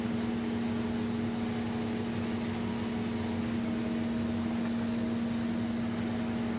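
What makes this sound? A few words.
pouring oil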